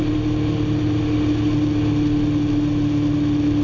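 Motorcycle engine running steadily at cruising speed, picked up by a camera mounted on the bike: an even drone with one strong, unchanging tone over a haze of road and wind noise.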